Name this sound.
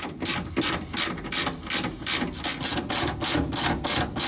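ratchet wrench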